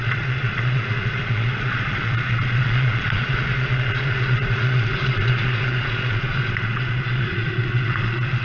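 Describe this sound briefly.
2002 Yamaha SX Viper 700 snowmobile's three-cylinder two-stroke engine running at a steady low speed.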